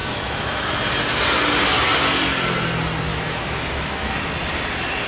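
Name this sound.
jet airliner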